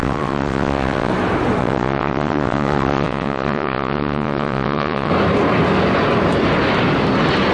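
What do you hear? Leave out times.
Formation of Blue Impulse Kawasaki T-4 jet trainers passing overhead.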